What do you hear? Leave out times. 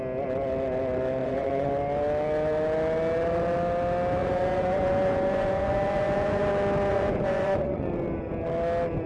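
Vintage racing kart's two-stroke engine at full throttle, heard on board.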